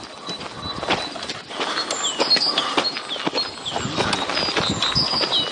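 Footsteps on a gravel-strewn dirt path, an irregular run of short scuffs, with small birds chirping repeatedly in the background.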